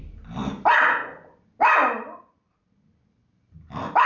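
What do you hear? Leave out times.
Miniature pinscher barking.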